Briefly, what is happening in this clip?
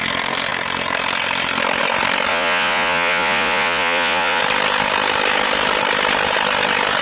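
Swaraj 855 tractor's three-cylinder diesel engine running hard under load while pulling tillage implements through a field, a loud, steady, raspy drone.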